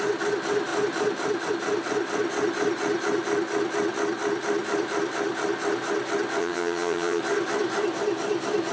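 Large milling machine running, its face-mill cutter skimming the deck face of an engine cylinder head to raise the compression ratio. The sound is a steady machine hum with a fast, even pulse.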